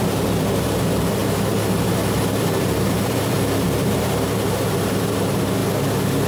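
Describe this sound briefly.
Saab 340's twin General Electric CT7 turboprop engines running on the ground, heard inside the cockpit as a steady drone with several steady propeller tones.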